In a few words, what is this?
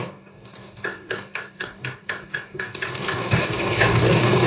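sewing machine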